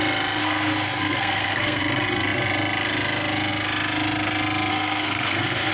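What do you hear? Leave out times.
A carbide cutter scraping a spinning wet-wood bowl blank on a wood lathe during rough turning, over the steady hum of the lathe's motor.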